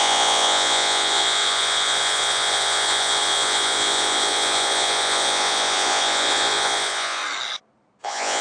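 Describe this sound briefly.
A Milwaukee Fuel cordless drill running in two short steady bursts, boring pocket holes through a pocket-hole jig into a cedar rail cap.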